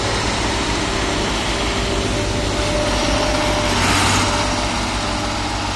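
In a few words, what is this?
diesel engine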